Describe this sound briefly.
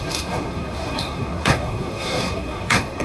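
Large knife slicing pieces of pomfret and striking the wooden chopping block.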